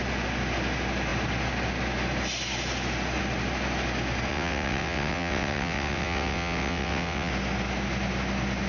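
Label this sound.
train horn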